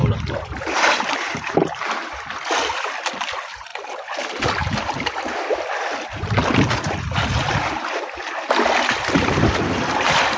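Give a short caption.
Seawater lapping and sloshing against the side of a small fishing boat, in uneven surges.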